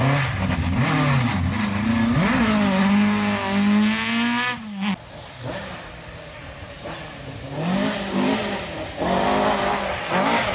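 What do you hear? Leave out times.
Rally car engines at hard throttle, several cars one after another: the engine note climbs and drops again and again with gear changes and lifts.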